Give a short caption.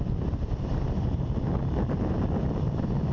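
Heavy wind noise on the camera microphone of a 2005 Suzuki GSX-R1000 inline-four sport bike at track speed, largely masking the engine.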